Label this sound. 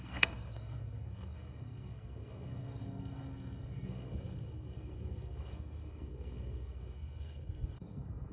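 outdoor ambience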